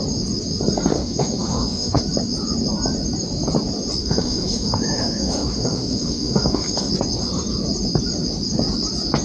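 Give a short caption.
Night insects singing in a steady, shrill chorus, with irregular footsteps and small knocks on a hiking trail beneath it.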